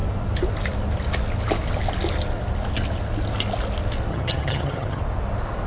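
Water sloshing and splashing as a small hooked tarpon thrashes at the bank, over a steady low rumble, with scattered light clicks.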